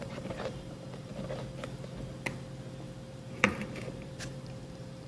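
Silicone spatula scraping a soft, creamy cake batter around a mixing bowl, with wet squishing strokes and a few sharp clicks, the loudest about three and a half seconds in. A faint steady hum lies underneath.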